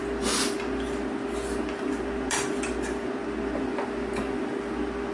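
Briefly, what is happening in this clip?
Stainless-steel spoon clinking and scraping against a ceramic rice bowl while scooping rice: a few sharp clinks.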